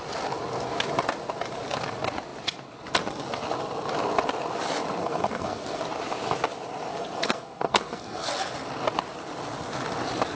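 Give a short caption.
Skateboard wheels rolling over rough concrete, broken again and again by sharp clacks of the board's tail popping and the board landing and slapping the ground.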